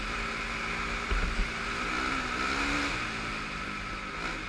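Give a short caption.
Honda TRX450R quad's single-cylinder four-stroke engine running under way, its pitch rising and falling over and over as the throttle opens and closes, with occasional knocks.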